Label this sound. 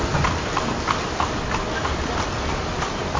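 horse hooves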